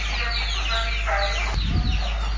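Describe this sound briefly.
Chickens clucking, with small birds chirping rapidly over them.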